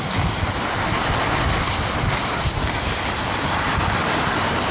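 Skis sliding and scraping over packed snow on a downhill run, a steady rushing hiss, with wind buffeting the microphone in low rumbles.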